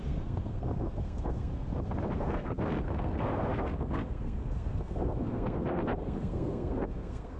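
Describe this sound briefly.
Strong wind buffeting the microphone as a loud, steady rumble.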